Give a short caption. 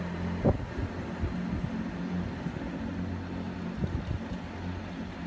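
Class 166 diesel multiple unit pulling away, its diesel engines droning steadily under power. A few sharp knocks come through.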